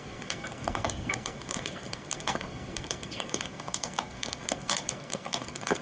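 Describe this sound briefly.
Wood fire in small camp stoves crackling.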